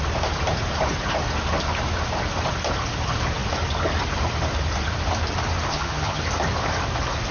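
Steady rain falling on wet paving and shrubs: an even hiss with many separate drop ticks, one a little louder about two and a half seconds in.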